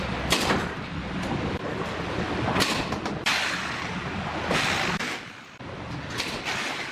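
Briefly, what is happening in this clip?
Corded electric drill running in short bursts, drilling into the concrete wall and driving screws into gypsum ceiling boards, with sharp knocks and clicks in between.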